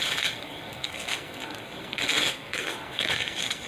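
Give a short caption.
Chopped spinach leaves rustling in a bowl as they are dropped in and handled: several short, crisp rustles.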